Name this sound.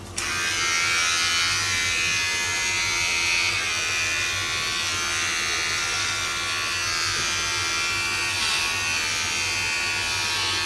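hair clippers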